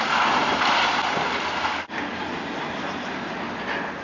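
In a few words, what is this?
building demolition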